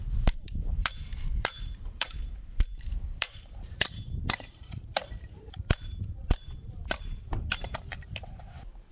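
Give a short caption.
Firewood being split by hand.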